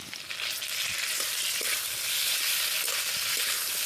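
Potato and brinjal pieces sizzling in hot mustard oil in a metal karahi as cumin paste is stirred in, with a metal spatula clicking against the pan a few times.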